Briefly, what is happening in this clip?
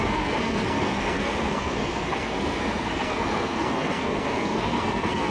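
Indian Railways passenger train running through a station at speed: a loud, steady rumble and rattle of the coaches' wheels on the rails.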